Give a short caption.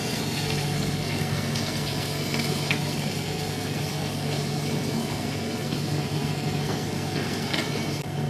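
Breaded beef cutlets deep-frying in a small pan of hot oil: a steady sizzling hiss with occasional clicks of chopsticks.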